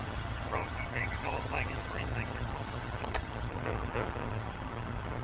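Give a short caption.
Distant diesel freight locomotive approaching.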